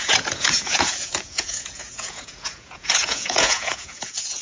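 Playing cards handled by hand: soft clicks and rustles of card stock sliding and tapping together, with a louder card slap about three and a half seconds in.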